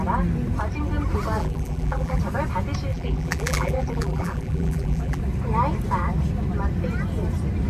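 Airliner cabin noise while a Boeing 737 taxis: a steady low rumble from the engines and rolling, with indistinct passenger voices talking over it.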